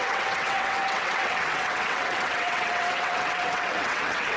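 Audience applauding and clapping steadily. A long, steady high note sounds over the clapping and stops about three and a half seconds in.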